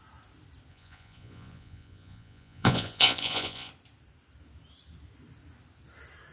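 A sharp clatter about three seconds in, then a louder, longer rattling crash of hard debris being handled or tossed aside. Insects drone steadily at a high pitch throughout.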